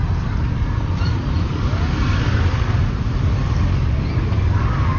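Steady street traffic noise from motorbikes and cars passing on the road, with a strong low rumble.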